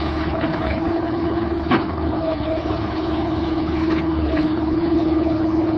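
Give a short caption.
Isuzu diesel engine of a Link-Belt 160LX excavator running steadily under load as it swings and digs.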